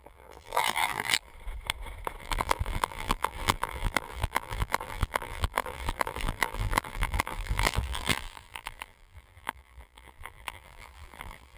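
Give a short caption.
Labrador retriever swimming a river, heard from a camera strapped to its back: water splashing and sloshing around the dog.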